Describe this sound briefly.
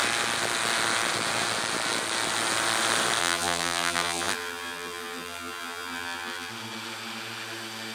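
Tarot T960 hexacopter's six electric motors and propellers humming steadily in flight, a multi-tone drone hum.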